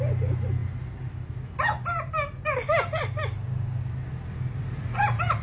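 African grey parrot calling in quick runs of short notes that each rise and fall, in four bursts, over a steady low hum.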